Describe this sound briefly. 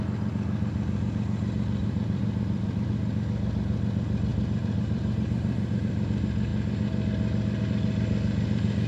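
Diesel engines of a Union Pacific freight train's locomotive consist, an EMD SD40-2 among them, working as the train starts out. It is a steady deep drone that grows slowly louder as the locomotives come closer.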